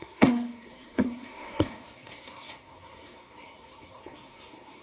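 Three sharp knocks of hard plastic on a wooden tabletop in the first two seconds, the first two with a short low ring, followed by a few faint clicks: handling of the plastic massage tool against the table.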